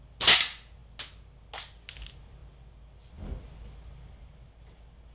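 A .177 air gun shot with a Destroyer pellet striking the paper-plate target: one sharp crack, then three lighter clicks over the next two seconds and a duller thump about two and a half seconds in.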